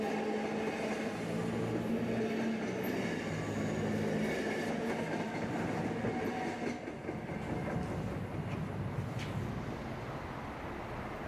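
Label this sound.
commuter train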